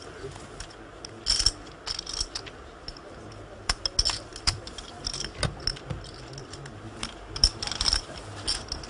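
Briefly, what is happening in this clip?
Poker chips clicking against each other in short, irregular clusters of rapid clicks as they are handled at the table.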